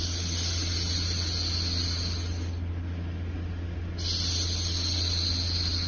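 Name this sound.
shushing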